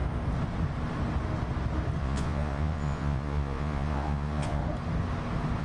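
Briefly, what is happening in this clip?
MBTA commuter rail coach rolling along the tracks, heard from inside the car: a steady low rumble of wheels and running gear, with a few faint clicks.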